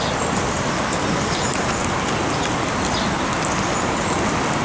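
Steady outdoor background noise, mostly a low rumble, with a few faint ticks and no distinct sound event.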